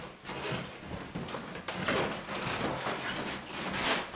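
Footsteps and clothes rustling as people walk through a house, with a few irregular light knocks.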